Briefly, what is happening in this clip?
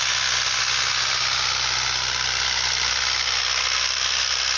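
Fiat 640 tractor's diesel engine running steadily while it pulls a cultivator through the soil, with a steady hiss over it. It grows louder as the tractor approaches.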